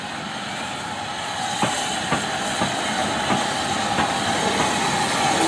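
SER Stirling 0-6-0 steam locomotive rolling slowly past, a steady hiss with its wheels clicking over the rail joints about every half second, growing louder as it comes closer.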